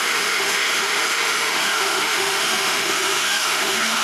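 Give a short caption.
Oscillating multi-tool running continuously with its blade cutting into a round slice of log.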